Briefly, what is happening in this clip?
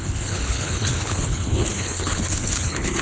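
Meat sizzling over a charcoal fire, a dense steady hiss with flare-up crackle.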